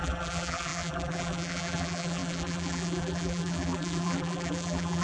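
Steady low rumble of outdoor background noise, with faint wavering voices over it now and then.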